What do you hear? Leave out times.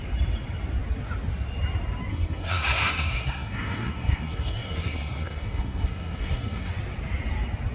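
Forest birds calling and chirping.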